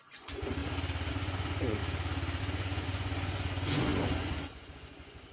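Honda Click scooter's single-cylinder four-stroke engine started from the red starter button on a Domino handlebar switch, then running with a steady low pulse. It surges louder briefly about three and a half seconds in, then runs on quieter.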